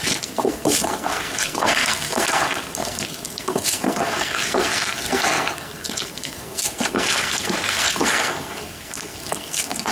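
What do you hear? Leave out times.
Hands washing a mass of snails in a plastic basin of water: water sloshing and splashing, with the shells clicking and clattering against each other.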